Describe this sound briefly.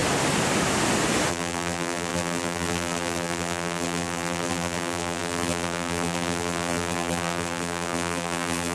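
Fast water rushing over rocks, a loud, even, unbroken rush of whitewater.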